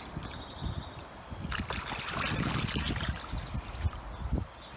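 Water splashing and sloshing as a large hooked fish thrashes at the surface close to the bank: irregular splashes, heaviest from about two seconds in, with a last sharp one near the end.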